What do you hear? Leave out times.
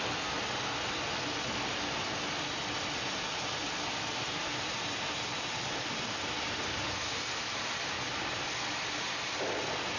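Industrial continuous nut frying line running, with a steady machine noise and nuts pouring and rattling off a stainless-steel discharge chute into a steel bin.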